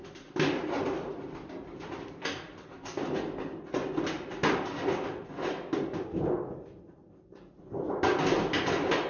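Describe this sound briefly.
Tin snips cutting galvanized steel oval duct: a long run of close-spaced metallic snips and crunches, with two short pauses.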